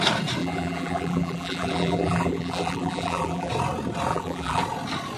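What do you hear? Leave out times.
JCB 3DX backhoe loader digging with its rear backhoe: the diesel engine runs under hydraulic load while the bucket scrapes and crunches through dry, lumpy soil, in repeated scraping strokes.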